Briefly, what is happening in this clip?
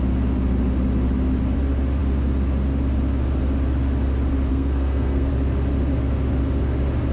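Single-engine piston light aircraft, a Van's RV-6A, heard from inside the cockpit: a steady engine and propeller drone with rushing air.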